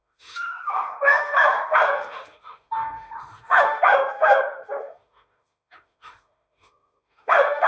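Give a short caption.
Bull terriers barking in four quick volleys of several barks each, with short pauses between the volleys.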